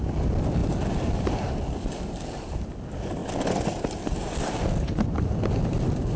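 Strong wind rumbling over the microphone together with skis scraping and chattering over groomed corduroy snow on a downhill run, with scattered short scratchy clicks.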